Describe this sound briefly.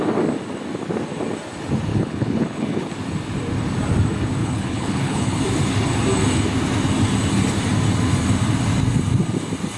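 Class 243 electric locomotive approaching and drawing past.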